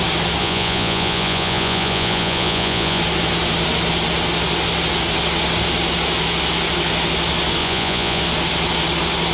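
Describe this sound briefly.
Large sawmill band saw running and ripping a thick mahogany log into planks: a steady, unbroken machine drone mixed with the noise of the blade cutting the wood.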